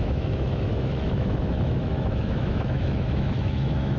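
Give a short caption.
Motor scooters, Yamaha Aerox, ridden at speed on a road, heard through the racing clip's onboard camera audio: a steady engine drone with a constant low hum under a rushing noise that holds at an even level and starts suddenly.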